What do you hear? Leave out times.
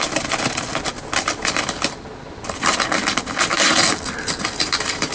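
A gerbil gnawing lined notebook paper: rapid dry crunching and crinkling of the paper.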